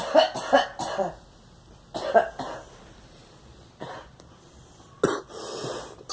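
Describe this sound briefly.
A woman coughing in repeated fits: about ten bouts of sharp coughs, one after another, with short pauses between them.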